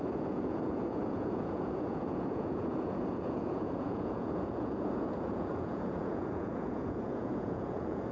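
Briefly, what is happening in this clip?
Steady rush of flowing river current, even and unbroken.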